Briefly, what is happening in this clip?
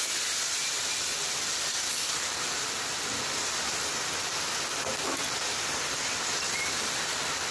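Pork, potato and onion frying in a wok with a steady sizzle, a metal spatula clicking and scraping against the pan now and then.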